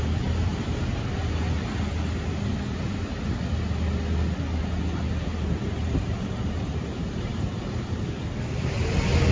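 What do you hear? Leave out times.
Rainy city street ambience: a steady wash of wet traffic and rain, with a low rumble of wind buffeting the microphone.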